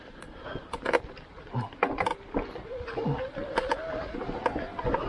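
E-mountain bike riding over dry leaf litter and twigs on a forest trail: rustling tyre noise with scattered sharp snaps and clicks. From about two and a half seconds in, the mid-drive motor's wavering whine comes in under pedalling.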